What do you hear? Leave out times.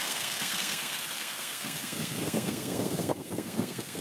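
Wind buffeting the microphone during a downhill glide on cross-country skis, over the hiss of the skis sliding on snow.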